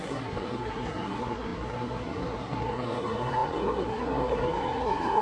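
SkyTrain metro train standing at an underground station platform with its doors open: a steady rumble of running train equipment and platform ambience, with a whine that grows louder over the second half and drifts slightly down in pitch.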